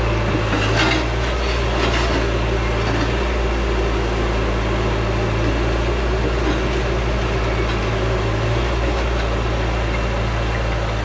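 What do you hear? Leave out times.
Bobcat T595 compact track loader's diesel engine running steadily under load while its pallet forks lift out a broken concrete sidewalk slab.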